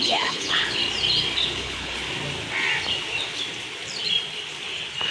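Several birds chirping and calling in short, quick notes that sweep up and down, scattered throughout, over a faint outdoor background noise with a low rumble in the first half.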